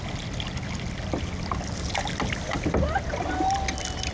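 Canoe gliding: scattered small knocks and clicks of paddles and water against the hull, over a low steady rumble.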